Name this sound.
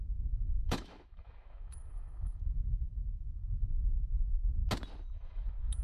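rifle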